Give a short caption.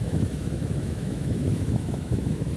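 Floodwater surging and splashing along the side of a vehicle as it drives through a flooded street: a continuous churning rush of water with a low rumble, rising and falling with the bow wave.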